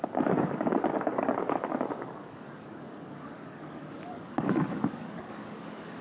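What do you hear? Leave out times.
Aerial fireworks shells bursting.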